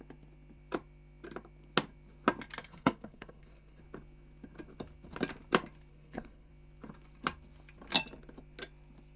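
Irregular sharp metallic clicks and clinks of a CPU air cooler's mounting hardware (the heatsink base and its spring-loaded screws) being handled and set down over the motherboard's mounting holes.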